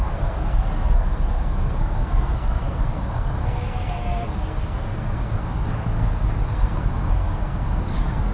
대한민국 서울특별시 서초구 방배동 산17-5 - Bangbae-dong, Seoripul Park
Bangbae-dong, Seoripul Park
방배동 서리풀공원